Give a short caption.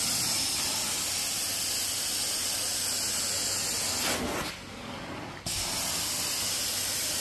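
Carpet-cleaning extraction wand hissing steadily as it sprays and sucks water through the carpet.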